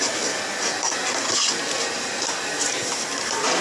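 Hands working a small paperboard drink carton: a few faint taps and scrapes, the clearest a brief scrape about one and a half seconds in.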